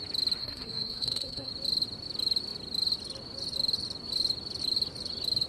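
Crickets chirping: a high, thin trill repeating about twice a second.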